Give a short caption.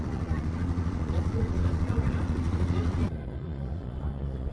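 Outdoor street ambience: indistinct chatter of several people over a steady low rumble of traffic and engines.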